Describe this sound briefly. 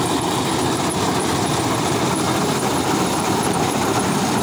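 Tracked MS-1200 combine harvester running as it cuts standing crop: a steady drone of engine and threshing machinery that grows gradually louder.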